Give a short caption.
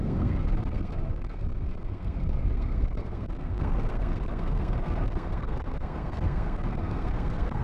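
Heavy wind buffeting the microphone on an electric bike at speed, over a steady whine from the Tuttio e-bike's motor, driven by a Fardriver controller well past its rated continuous power.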